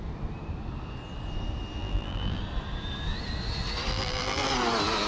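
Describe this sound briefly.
Traxxas Slash 4x4 RC car with a Hobbywing 4274 brushless motor on a full-throttle speed run.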